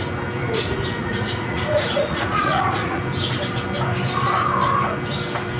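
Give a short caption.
Birds chirping and calling in short repeated notes, over a faint steady low hum.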